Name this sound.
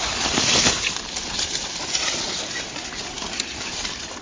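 footsteps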